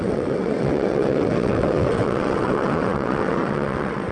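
Surf washing in around the angler: a rush of foaming seawater that swells about a second in and eases off near the end.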